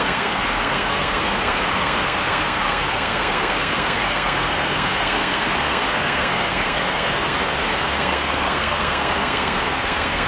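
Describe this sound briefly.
Heavy rain falling steadily, a constant dense hiss.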